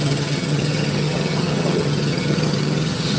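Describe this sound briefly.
An engine idling steadily.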